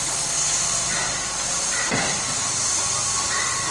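Steam locomotive hissing steadily as steam escapes while it stands on a turning turntable. A single sharp knock comes about two seconds in.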